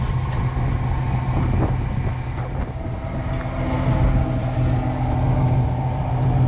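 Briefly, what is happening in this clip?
Fishing boat's engine running steadily with a low drone, with a higher whine above it that wavers in pitch and comes and goes.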